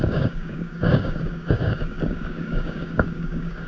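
Wind buffeting the microphone in an uneven low rumble, with a few faint small clicks.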